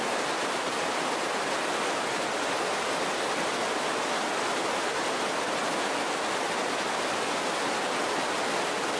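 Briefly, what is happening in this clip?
Mountain creek rushing over boulders in white-water rapids: a steady, loud hiss of running water with no change.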